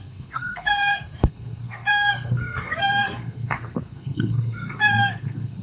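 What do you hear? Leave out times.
Rural ambience.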